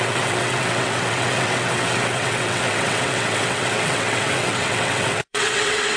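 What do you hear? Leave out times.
Open-bowl oil centrifuge running: a loud, steady whir with a low hum and one steady tone.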